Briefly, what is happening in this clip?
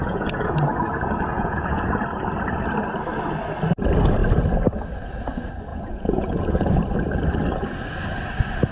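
Scuba diver's breathing through a regulator, heard underwater: a continuous bubbling rush.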